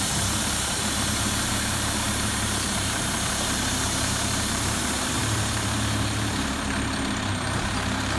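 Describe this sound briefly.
Automated side-loader garbage truck's diesel engine running steadily under broad hiss.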